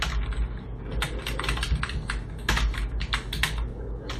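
Computer keyboard typing in short runs of keystrokes, with brief pauses between the runs.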